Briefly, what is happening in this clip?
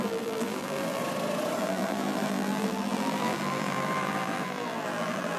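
Tractor-mounted combine harvester's diesel engine running steadily under load while stuck in mud.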